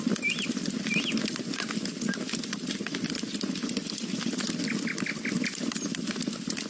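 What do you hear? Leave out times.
Wood campfire crackling and popping steadily, with small birds chirping now and then in the background.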